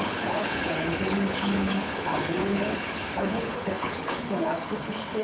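České dráhy passenger coaches rolling past close by, the wheels clacking over rail joints. A high, steady wheel squeal sets in about three-quarters of the way through.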